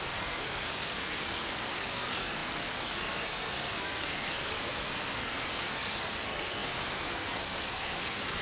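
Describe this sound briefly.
Loud, steady static hiss from an analog FPV video receiver picking up no signal, because the video link from the crashed quadcopter is lost.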